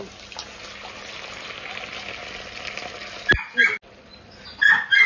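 Blended chilli-tomato sauce sizzling as it hits hot oil in a wok: a steady hiss that cuts off abruptly about three seconds in. A few short pitched calls follow near the end.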